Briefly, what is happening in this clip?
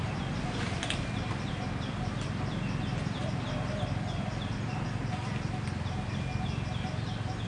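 Forest ambience.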